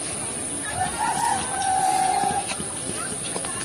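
A rooster crowing once, starting about a second in: a short rising opening, then one long held note.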